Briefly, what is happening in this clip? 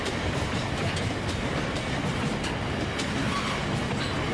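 Container wagons of a freight train rolling past: a steady rolling noise of steel wheels on rail, with many short clicks and clacks as the wheels pass over the rail joints.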